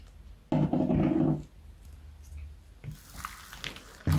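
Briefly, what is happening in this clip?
Hands squishing and kneading slime and foam clay mixed with rubber bands in a glass bowl: sticky crackling, popping and crunching.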